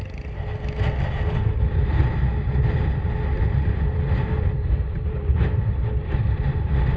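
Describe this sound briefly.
Motorcycle running under way on a dirt trail: a steady engine hum over a heavy, uneven low rumble.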